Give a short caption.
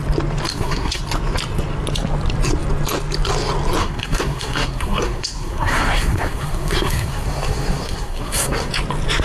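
Close-miked eating: wet chewing and crunchy bites of lettuce leaf.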